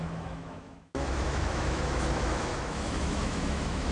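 City street noise with a steady traffic rumble and hiss. It fades out, then cuts back in abruptly about a second in.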